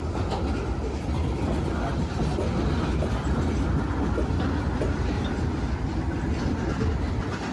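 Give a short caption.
Freight train of tank cars and centerbeam lumber cars rolling past at close range.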